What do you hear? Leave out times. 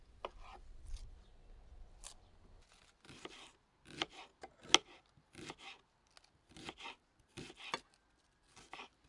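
Kitchen knife cutting red onion: scattered crisp cuts and crunches as the onion is peeled.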